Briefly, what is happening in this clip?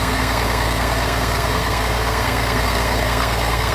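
Scania R tractor unit's diesel engine idling steadily.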